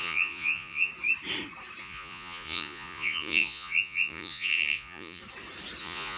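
A small bird chirping, a quick run of four short rising chirps and then a second run a couple of seconds later, along with soft rustles of plastic toy figures handled on carpet.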